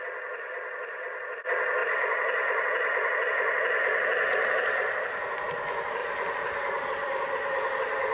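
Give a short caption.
O-scale model diesel locomotive's onboard sound system sounding its horn over steady running sound.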